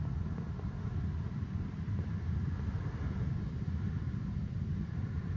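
Soda Springs geyser's carbon-dioxide-driven water jet erupting: a steady rumbling rush of water with an even hiss over it.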